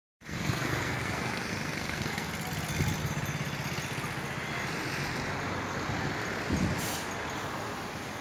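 Street traffic noise: a steady low engine rumble from nearby vehicles, with a brief hiss about seven seconds in.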